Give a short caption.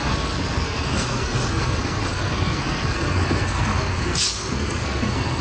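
City street traffic: a heavy vehicle's engine rumbling low and steadily.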